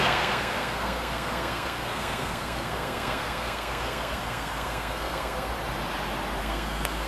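A heavy snow-clearing machine's diesel engine running steadily, with one sharp metallic bang about a third of half a second in that dies away over half a second.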